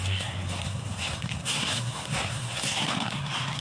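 Footsteps on dry fallen leaves and dirt: a string of light, irregular steps.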